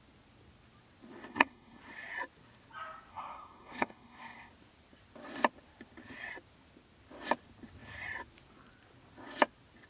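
A chef's knife cutting a red potato on an end-grain wooden cutting board: a sharp knock of the blade on the board about every two seconds, five in all, each with a softer slicing sound through the potato. A brief squeaky chirp comes about two and a half seconds in.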